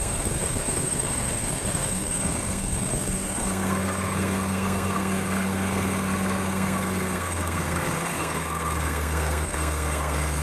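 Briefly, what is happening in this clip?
Borewell drilling rig at work, its motor and the air compressor that drives the drill running as a loud, steady drone that shifts in pitch a few times.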